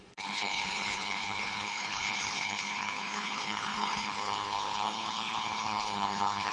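Petrol brush cutters (string trimmers) running at high revs: a loud, steady buzzing whine that starts abruptly about half a second in and wavers slightly in pitch near the end as the throttle shifts.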